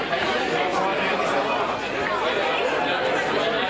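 Crowd chatter: many guests talking at once at their tables, an even hum of overlapping conversation with no single voice standing out.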